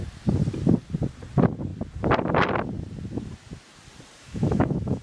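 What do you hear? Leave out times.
Wind gusting over a phone microphone, coming in three rough surges with a low steady hiss between them.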